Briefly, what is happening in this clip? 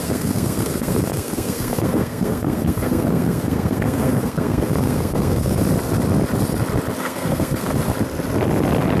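Steady rush of wind on the microphone and road noise of the camera's vehicle and a longboard's wheels rolling on wet asphalt.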